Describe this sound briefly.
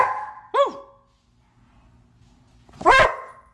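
Rhodesian Ridgeback play-barking.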